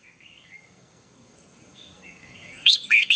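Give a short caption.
Red-whiskered bulbul singing.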